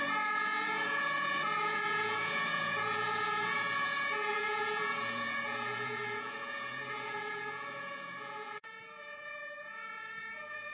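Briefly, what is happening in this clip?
German emergency-vehicle two-tone sirens (Martinshorn) sounding continuously, with more than one horn overlapping at different pitches.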